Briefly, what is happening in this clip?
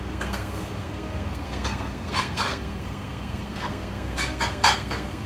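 A few scattered light clinks and taps, like glassware or utensils being handled, over a steady low hum.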